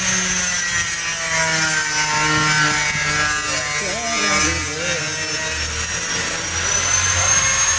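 A power tool whining steadily at a high pitch, dipping slightly in pitch and climbing back near the end, over rough scraping and rubbing sounds on fiberglass.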